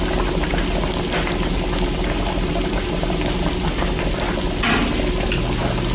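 Breaded cod fillets frying in hot oil in a pan: a steady bubbling sizzle with fine crackles, and one louder pop about four and a half seconds in.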